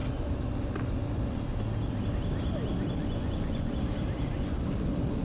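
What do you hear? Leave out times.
Two puppies play-fighting, growling at each other as they wrestle, over a steady low background noise.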